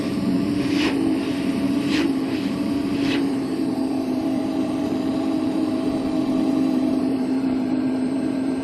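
Soviet Ural vacuum cleaner running steadily with its motor bearings freshly greased, a constant hum over the rush of air. Near the end a click as it is switched off, and the pitch starts to fall as the motor spins down.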